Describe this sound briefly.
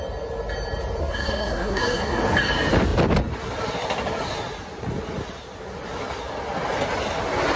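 MBTA commuter rail train running through the station at speed, a rush of wheels on rail and moving air.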